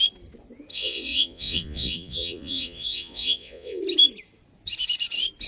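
Plastic whistle blown in runs of short, rapid high pips, about four or five a second, with a pause before a last run near the end. It is the feeding-call whistle, used to teach a hand-fed pigeon chick that the whistle means food is coming.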